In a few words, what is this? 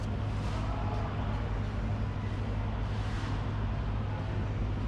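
machine hum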